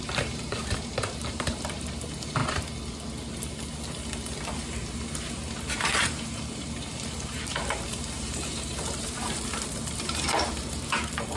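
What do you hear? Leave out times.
Chopped vegetables and chickpeas sautéing in olive oil in a frying pan, with a faint steady sizzle.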